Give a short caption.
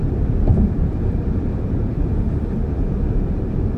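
Car driving at motorway speed, heard from inside the cabin: a steady low rumble of tyres on asphalt and engine, with a few brief swells.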